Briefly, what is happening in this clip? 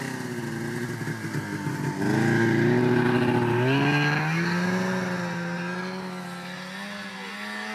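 Snowmobile engines: a distant snowmobile running with its pitch rising and falling.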